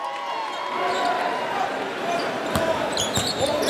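Basketball dribbled on a hardwood court, a few sharp bounces in the second half, over the voices of an arena crowd.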